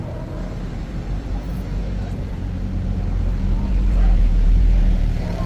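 A motor vehicle's engine, a low steady rumble that grows louder to a peak a little over four seconds in, then eases off near the end.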